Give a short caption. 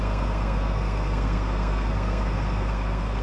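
Crane lorry's diesel engine running steadily, with a deep rumble and a steady whine.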